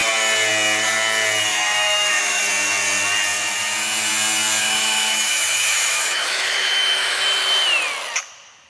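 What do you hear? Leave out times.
Milwaukee angle grinder with a slitting (cut-off) wheel cutting into a sheet-metal cabinet panel.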